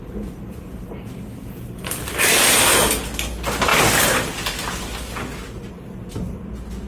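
Shower curtain pulled open along its rod, the rings scraping and the fabric rustling, in two pushes about a second apart, the first the louder.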